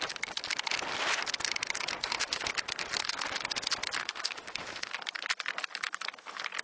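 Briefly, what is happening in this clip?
Split firewood being loaded and stacked by hand in a pickup truck bed: irregular knocks and clunks of wood on wood and on the bed, over a steady hiss of rain.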